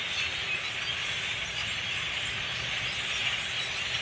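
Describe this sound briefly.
A huge swarming flock of small dark birds calling all at once, a dense, steady wash of high chatter.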